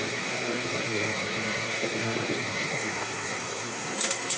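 Steady electrical hum and fan-like whirr, with two sharp clicks about a third of a second apart near the end.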